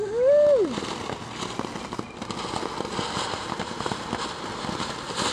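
Ground fountain firework spraying sparks: a steady hiss with dense crackling that builds slightly toward the end. About half a second in, a short rising-then-falling pitched sound is louder than the fountain.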